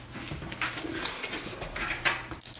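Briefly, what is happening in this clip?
Rustling, light taps and small clicks from hands handling a rolled paper-backed canvas and its plastic wrapping.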